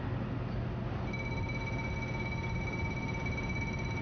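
Level crossing warning bells start ringing about a second in, giving a steady, high, rapidly struck ring. This signals that the crossing has been activated for an approaching train.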